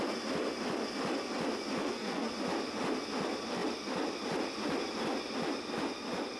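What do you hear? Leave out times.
Display sounds of a male superb bird-of-paradise courting a female: a few scattered calls.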